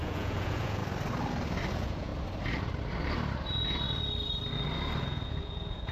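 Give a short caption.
Hero Honda CD100's four-stroke single-cylinder engine running.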